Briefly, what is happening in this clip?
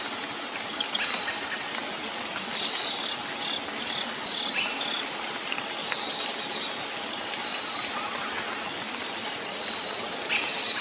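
Steady high-pitched chorus of insects trilling, with a few brief faint chirps scattered through.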